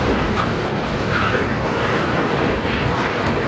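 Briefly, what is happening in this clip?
Freight cars of a long manifest train rolling past: a steady rumble and clickety-clack of steel wheels over the rail joints.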